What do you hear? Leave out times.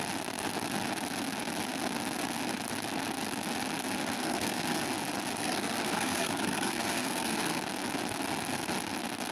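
Daylight fireworks barrage firing continuously: a loud, steady roar of rapid shots and crackling stars, with no break.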